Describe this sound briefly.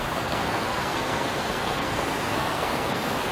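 Ocean surf: a steady, even wash of water noise with no distinct swells or single wave crashes.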